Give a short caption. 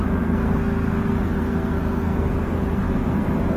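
A steady low mechanical hum with a held droning tone, unchanging in level.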